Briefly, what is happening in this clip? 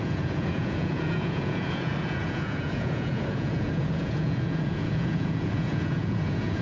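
Freight train of hopper cars rolling past, a steady rumble of steel wheels on the rails, with a faint high wheel squeal that rises and falls.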